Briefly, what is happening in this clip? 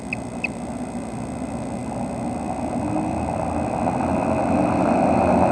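Engine noise of a passing motor vehicle, a steady low rumble that grows louder throughout as it approaches.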